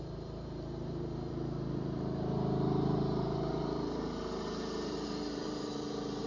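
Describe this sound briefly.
Sterling M-10 outdoor warning siren winding down, its tones sliding lower and fading.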